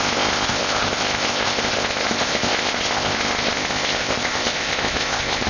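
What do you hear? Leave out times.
Heavy rain falling steadily, a dense patter of countless drops.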